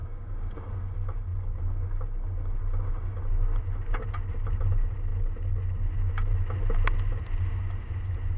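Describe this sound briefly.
Wind buffeting the microphone of a camera mounted on the outside of a BMW 335d as it drives a snowy slalom course.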